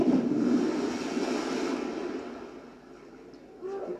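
People plunging from a high platform into a lake: a sudden big splash of water that fades away over about three seconds, heard from a film soundtrack through a room's speakers.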